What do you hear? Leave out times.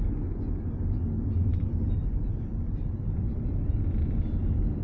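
Steady low rumble of a car driving, with road noise and engine as heard from inside the cabin.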